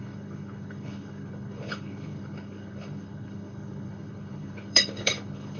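Metal forks clinking on a plate of food: a few faint taps, then two sharp clinks about five seconds in, over a steady low hum.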